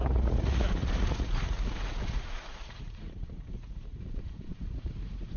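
Wind buffeting the microphone of a pole-mounted camera, with a snowboard sliding and scraping over packed snow. It is loud for the first half, then drops clearly in level about two and a half seconds in.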